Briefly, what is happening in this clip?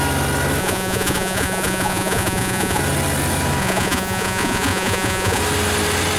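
Kubota ER447 Dynalite combine harvester's diesel engine and machinery running steadily under load as it works through the rice field.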